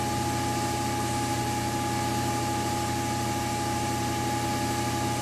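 Steady electric hum of an incubator's fan, with a constant thin tone above it and light hiss.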